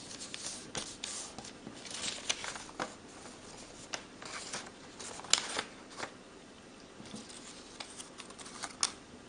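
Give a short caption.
A sheet of origami paper being folded and creased by hand.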